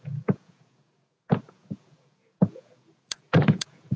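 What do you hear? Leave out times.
Irregular clicks and dull thumps of handling at a computer desk, mouse clicks among them.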